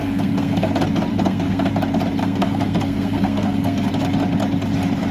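Hidromek backhoe loader's diesel engine running steadily while the backhoe arm works the bucket in a trench.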